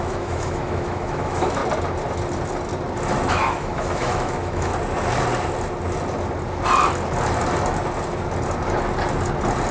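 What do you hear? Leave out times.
Cabin noise inside the Kirakira Uetsu, a 485-series electric train, running on the rails: a steady rumble and hum with scattered clicks, squeaks and rattles as it slows into a station.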